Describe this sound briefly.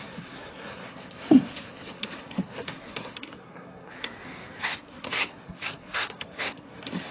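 Irregular clicks and knocks of a trim tool pressing new trim into a caravan window frame's channel.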